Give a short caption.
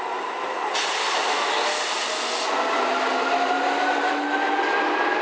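Electric commuter train accelerating out of a station: a whine of several tones rising steadily in pitch as it gathers speed, over the running noise of the wheels on the rails.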